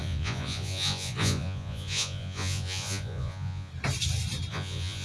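Chalk scraping on a blackboard as words are written, in a series of short strokes, over a low steady hum.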